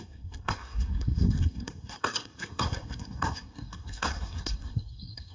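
A fast pickleball rally: sharp hollow pops of paddles striking the plastic ball, about half a dozen, irregularly spaced, with lighter ticks of the ball bouncing on the hard court. A low rumble comes about half a second in, and a faint high trill near the end.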